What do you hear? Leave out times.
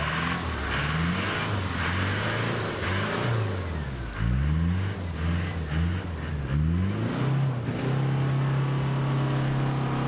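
Land Rover Defender's engine revved repeatedly in quick rises and falls.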